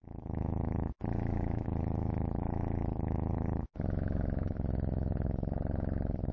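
Ginger cat purring, the purr swelling and fading with each breath in and out. It starts about a quarter second in and cuts out for a split second twice, about one and four seconds in.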